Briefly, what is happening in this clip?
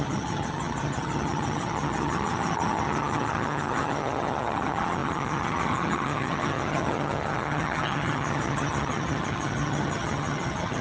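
Street traffic noise: a car passes.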